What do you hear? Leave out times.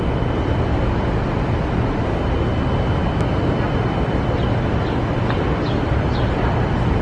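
Steady city street noise: traffic running past as a low, even rumble.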